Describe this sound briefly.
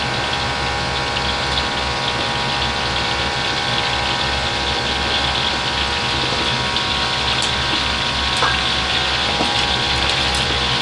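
Hot oil in a wok sizzling and crackling as pieces of raw heart deep-fry in it, with scattered sharp pops. A steady mechanical hum runs underneath.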